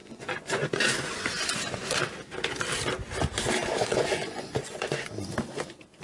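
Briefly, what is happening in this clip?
Cardboard and plastic toy packaging being handled and opened: irregular rustling, scraping and clicking of the box.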